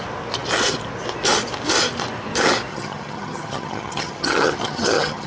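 A person slurping instant ramen noodles from chopsticks: a run of about six short, sharp slurps with brief pauses between them.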